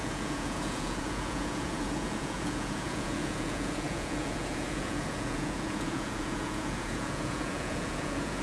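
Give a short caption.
Steady running noise inside the cabin of a 1966 Ford Thunderbird: the air-conditioning blower blowing with the engine idling.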